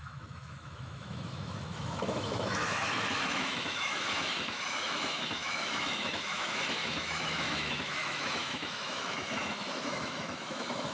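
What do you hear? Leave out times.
A locomotive-hauled passenger train passing close by at a level crossing: the noise swells as it approaches.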